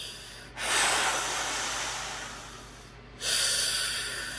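A person doing a Darth Vader breathing impression behind a plastic Darth Vader mask: slow, rasping breaths in and out, each a second or two long, two full breaths after the tail of one at the start.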